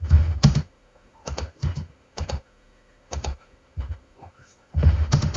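Computer keyboard keystrokes and mouse clicks: about a dozen separate short taps, with a quicker run of keystrokes near the end.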